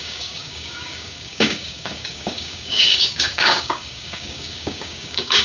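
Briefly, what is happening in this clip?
Hand tools and small metal parts being handled: scattered light clicks and clinks with a few short scraping rustles.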